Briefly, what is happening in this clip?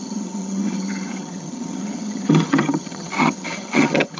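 Steady low room hum in a pause between speech.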